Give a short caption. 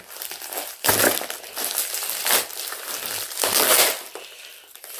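White packaging wrapping being torn and crumpled by hand, in irregular bursts of crinkling and tearing.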